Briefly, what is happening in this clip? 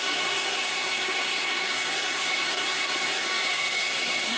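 X-Carve CNC machine with a DeWalt router spindle and dust extractor running, a steady machine whine over a rush of air, as the router moves over the board.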